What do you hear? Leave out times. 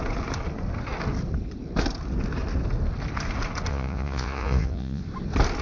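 YT Tues downhill mountain bike riding fast down a rough trail: continuous tyre and rolling noise with frequent knocks and rattles from the bike. Steady wind rush buffets the GoPro's microphone throughout.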